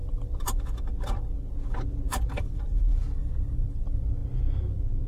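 A few sharp clicks and light knocks of objects being handled in a car, over a steady low rumble in the car cabin.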